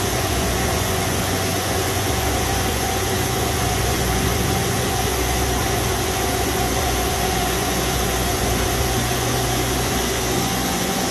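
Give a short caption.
Nakamura-Tome WT-300 CNC turn-mill center running, a steady machine hum and hiss with a few steady whining tones, as the upper turret's milling head is swung on its B axis.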